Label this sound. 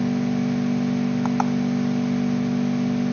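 computer mouse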